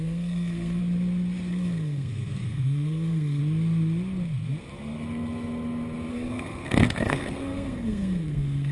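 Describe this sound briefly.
Jet ski engine under way over choppy water, revving up and down as the throttle and load change.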